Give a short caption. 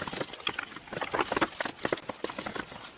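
A cloth rag wiping and rubbing a metal bicycle truing stand, with irregular light knocks and clicks as the stand's arms and base are handled.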